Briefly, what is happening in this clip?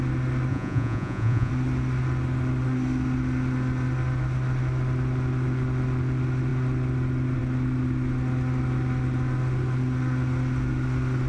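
E-flite Apprentice RC trainer's electric motor and propeller, heard from a camera on the plane itself.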